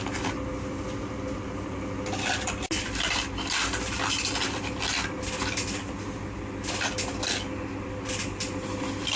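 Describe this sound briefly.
Small plastic toy fish and a plastic scoop net clicking and clattering together as they are handled, in scattered light taps.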